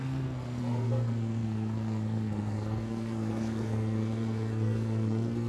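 Off-road 4x4's diesel engine held at high revs under full throttle as the vehicle churns through deep mud, belching black smoke. A steady, loud engine note that sags slightly in pitch a couple of seconds in and climbs again near the end.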